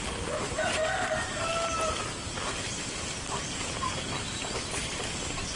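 A rooster crowing once, faintly, about half a second in.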